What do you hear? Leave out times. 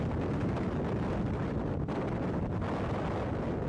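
Strong wind near a dust-filled tornado blowing across the microphone: a loud, steady rush of wind noise.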